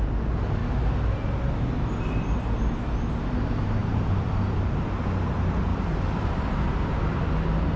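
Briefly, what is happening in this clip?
Steady city road-traffic noise from the street below, with a low rumble of wind on the microphone.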